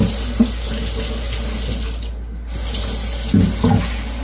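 Kitchen sink tap running, water filling a measuring cup. The flow breaks off briefly about halfway through. Two sharp knocks come near the end.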